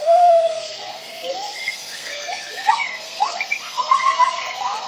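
White-handed gibbons calling: many overlapping whooping notes that rise steeply in pitch and then hold, the family's territorial hooting call.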